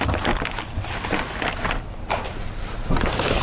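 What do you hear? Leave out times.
Plastic trash bags rustling and crinkling in irregular bursts as hands dig through bagged produce in a dumpster.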